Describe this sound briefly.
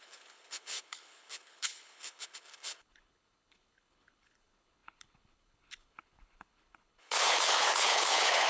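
Glock 43 9mm subcompact pistol firing, single shots and quick strings with pauses between, each shot trailing off in a long echo.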